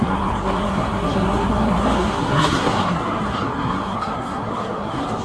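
Cabin noise inside a Scania NewOmnicity city bus on the move: steady engine and road noise. The engine's low hum fades about two seconds in, with a single knock just after.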